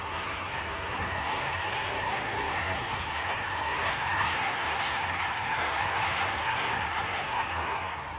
Sound effects > Vehicles
German High-speed Train ICE passing sound
Two German highspeed trains type ICE 4 are passing. Recorded on a summer morning using a Rode wireless Go II sender close to Karlsruhe, Germany.
highspeed, passenger-train, railway